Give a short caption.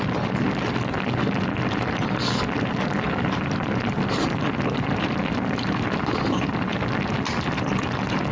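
Spicy tteokbokki soup simmering in a steel pot on a burner turned low, a steady bubbling crackle. A few brief sharper sounds come through it as she eats noodles from the pot.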